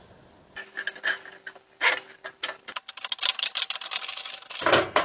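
Thin sheet steel flexed back and forth by hand along a fold, being worked until it breaks by metal fatigue: faint crinkling and rapid clicking, growing denser and loudest near the end.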